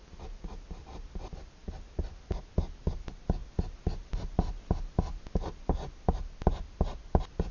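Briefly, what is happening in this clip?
Prismacolor colored pencil scratching across drawing paper in rapid short back-and-forth shading strokes.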